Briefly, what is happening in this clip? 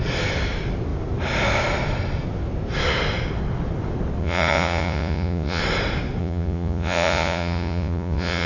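Deep, forceful Wim Hof power breathing.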